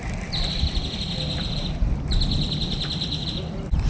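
A songbird singing two even, dry trills on one high pitch, each about a second and a half long with a short gap between them.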